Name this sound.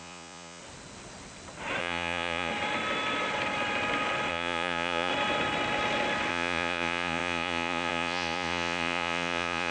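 boat horn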